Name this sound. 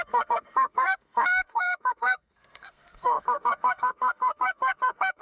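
goose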